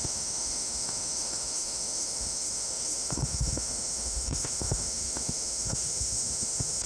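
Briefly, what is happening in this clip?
Cicadas in full chorus, a steady high-pitched drone, with footsteps on a paved path and handling thumps underneath.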